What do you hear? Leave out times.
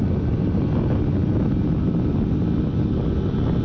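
Honda 160 motorcycle's single-cylinder engine running flat out in fifth gear at about 142 km/h, up against the rev limiter, under heavy wind noise on the camera microphone.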